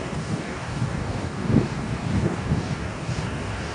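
Wind buffeting the phone's microphone: a low, uneven rumble with a few stronger gusts around the middle.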